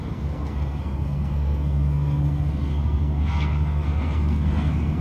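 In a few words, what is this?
boat engine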